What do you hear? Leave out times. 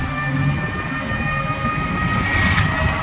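Battery e-rickshaw (toto) riding over a road bridge: a steady low rumble of wheels and body.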